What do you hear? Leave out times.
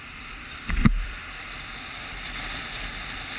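Muffled motorcycle ride noise: faint and steady while the bike is stopped.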